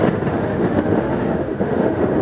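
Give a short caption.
Motorcycle ridden at speed, heard from the rider's seat: the engine running under way with wind rushing over the microphone.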